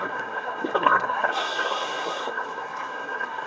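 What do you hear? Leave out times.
Scuba diver breathing through a regulator underwater.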